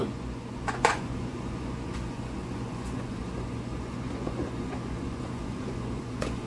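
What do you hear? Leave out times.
Spoon and plastic food containers clicking and tapping as cooked cabbage greens are scooped from one container into another, over a steady low hum.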